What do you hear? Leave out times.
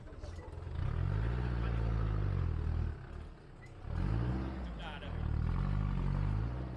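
Off-road 4x4's engine revving in repeated bursts as it climbs a muddy, log-strewn track, each burst rising and falling in pitch.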